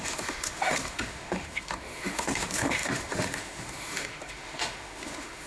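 Scattered clicks and knocks of a wooden coop door and its latch being worked open and a food bowl being set down inside.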